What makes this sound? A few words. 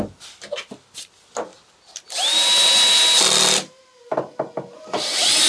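power drill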